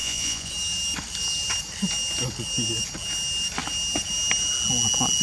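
A steady high-pitched insect drone at two pitches, with faint voices of people talking about halfway through and again near the end, and a few light clicks.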